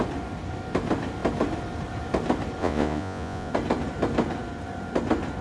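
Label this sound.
train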